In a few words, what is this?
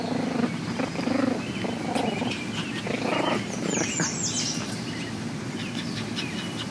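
puppy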